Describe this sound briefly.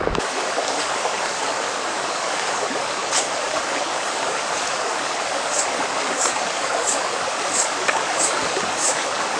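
Shallow, rocky brook running over cobbles and small rapids.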